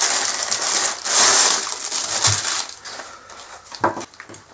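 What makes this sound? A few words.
plastic bag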